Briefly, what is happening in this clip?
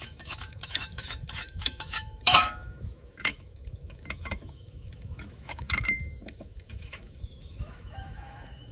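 Clinking of metal utensils and small bowls against a large steel wok while seasonings are added to raw chicken.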